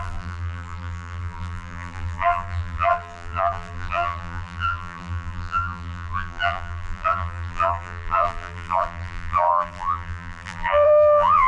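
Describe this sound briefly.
Beagle pack baying on a trail: a string of short, high yelping barks.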